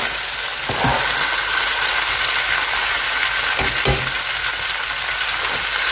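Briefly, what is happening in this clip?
Mutton pieces sizzling as they are fried dry in a pan, with a spatula stirring through them and a few sharp knocks of the spatula against the pan.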